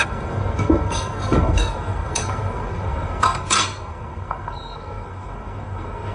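A utensil clinking and scraping against a clay mortar as thick curry paste is scooped out, with two sharp clinks about three seconds in. A short faint beep sounds about a second later.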